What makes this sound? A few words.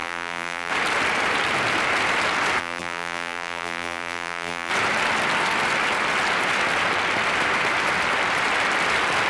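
audience applause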